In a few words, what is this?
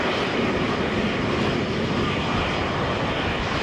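jet engine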